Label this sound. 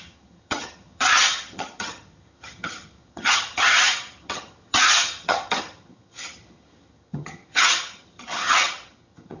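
putty knife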